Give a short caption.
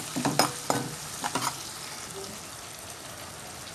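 Sliced onions and green chillies sizzling in hot oil in a metal pan.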